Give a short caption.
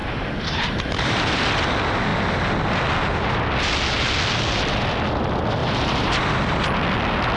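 Wind buffeting a helmet camera's microphone during a parachute descent: a loud, steady rumbling rush of air.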